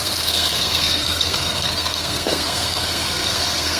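A curry sizzling in an aluminium pot, with a heap of fresh leafy greens just added on top: a steady, even hiss.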